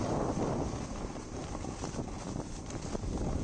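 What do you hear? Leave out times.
Skis or snowboard sliding and scraping over hard groomed snow at speed, with wind buffeting the microphone.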